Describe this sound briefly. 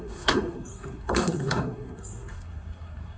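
Hand tools knocking and clattering against a pressure-treated board as it is measured and marked for a cut: a few separate knocks, each with a short ringing tone.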